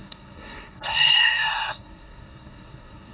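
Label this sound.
kitten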